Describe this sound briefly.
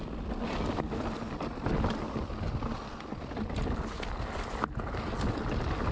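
Wind buffeting the camera microphone on a moving mountain bike, over a steady low rumble with many small clicks and knocks from the tyres and bike on a rough trail.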